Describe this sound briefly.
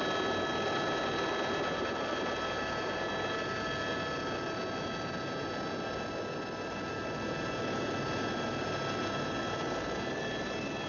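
Tour helicopter's turbine engine and rotor heard from inside the cabin, a steady whine over a loud rushing noise, as it comes down to land.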